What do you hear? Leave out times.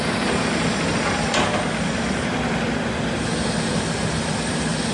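2015 Takeuchi TB290 excavator's diesel engine running steadily as the boom and arm are worked.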